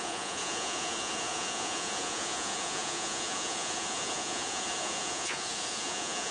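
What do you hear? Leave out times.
Computer panel saw running: a steady whooshing machine noise with a faint high whine.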